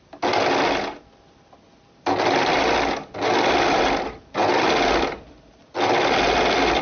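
Four-thread serger (overlock machine) stitching sequined fabric in five short runs of up to about a second each, stopping and starting again as the cloth is guided through. The first run is the shortest and begins with a sharp click.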